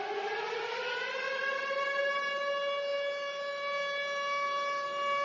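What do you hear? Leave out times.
Outdoor warning siren sounding a long wail.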